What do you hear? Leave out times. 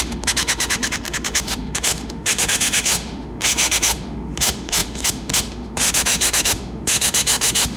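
Nail file rasping across a fingernail in quick, repeated back-and-forth strokes, in runs broken by short pauses.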